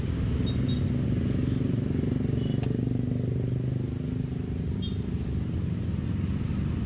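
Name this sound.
traffic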